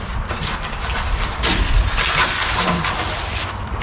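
Rustling and crinkling as a fabric hydration pack and its paper instructions are handled, busiest about two seconds in.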